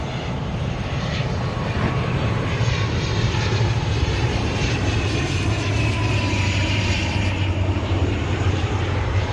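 A fixed-wing aircraft flying low overhead, its engine noise building to its loudest about six and a half seconds in and easing off near the end, with a tone that slowly falls in pitch as it passes.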